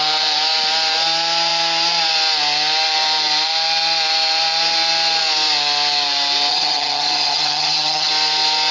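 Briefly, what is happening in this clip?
Chainsaw running at full throttle while cutting into wood, its pitch wavering slightly up and down as the chain bites.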